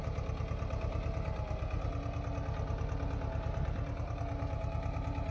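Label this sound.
tractor engine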